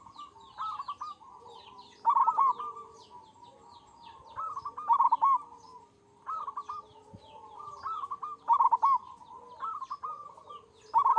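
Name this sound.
zebra dove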